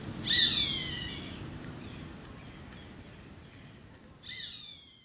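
A bird calling twice: a loud cry that slides down in pitch, lasting about a second, near the start, and a fainter, similar cry near the end.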